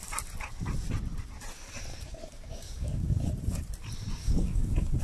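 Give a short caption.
Dog panting while running and playing in grass, over a low rumble on the microphone.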